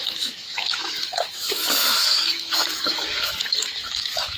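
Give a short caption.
Close-up eating sounds: chewing and lip smacking on chicken and rice eaten by hand, a rapid scatter of short smacking clicks.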